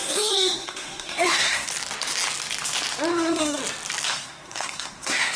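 Foil chip bag crinkling as it is pulled and twisted hard by hand, a sealed bag that won't tear open. A child's strained grunts of effort sound over it, about half a second in and again around three seconds in.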